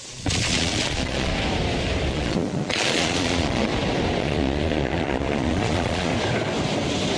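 Controlled detonation of a pile of unexploded artillery shells: a sudden blast about half a second in, followed by a long, loud rumble that runs on for several seconds.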